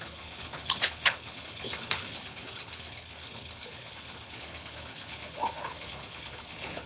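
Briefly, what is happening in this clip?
Pencil scratching on paper in short, quick strokes, with small clicks of the lead. A few faint short bird calls come and go in the background.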